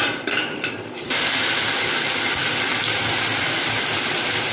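A steel spatula clicks and scrapes against a steel kadai as whole spices fry in oil. About a second in, a loud, steady sizzle starts abruptly: onion-tomato masala paste frying in hot oil.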